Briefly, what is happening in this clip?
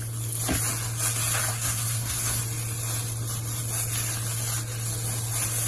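A plastic-gloved hand squishing and kneading wet minced beef mixed with egg, onion and water-soaked breadcrumbs in a plastic bowl, a soft continual wet squelching. A steady low hum sits underneath.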